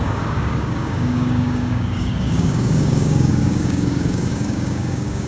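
Steady low background rumble, with a faint droning tone in it.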